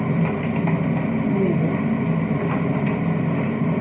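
A steady low hum, like a running motor or fan, with a few faint light clicks over it.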